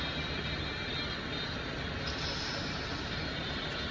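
Steady low rumble of a car running slowly in line, heard from inside the cabin.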